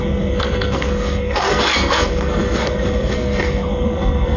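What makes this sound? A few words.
zipper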